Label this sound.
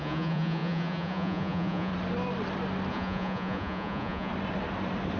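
traffic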